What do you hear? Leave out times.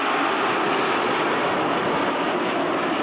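Aermacchi MB-339 jet trainers, each with a single Rolls-Royce Viper turbojet, flying past: a loud, steady jet noise.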